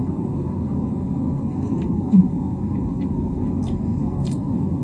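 A person sipping hot coffee from a ceramic mug, with small sip and mouth sounds and one brief louder low sound about halfway through, over a steady low room hum.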